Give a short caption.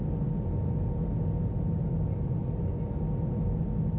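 Steady cabin noise inside an Airbus A320 airliner on its descent to land: a continuous rumble of engines and airflow, with a steady hum at two pitches above it.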